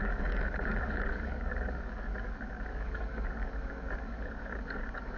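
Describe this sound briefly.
A bus heard from the driver's cab while driving: its engine and the road give a steady low rumble.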